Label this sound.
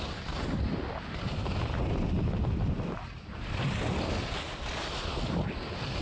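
skiing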